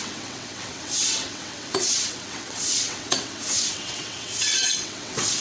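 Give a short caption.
Butcher's knife cutting beef on a wooden chopping block.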